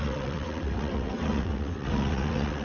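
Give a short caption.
Massey Ferguson 290 tractor's four-cylinder diesel engine running steadily at working speed while powering a PTO-driven grass topper.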